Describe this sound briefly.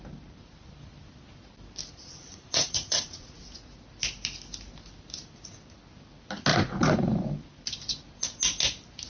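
Hard plastic toy doctor tools clicking and tapping against a plastic carry case as they are handled and clipped into its rack: scattered sharp clicks.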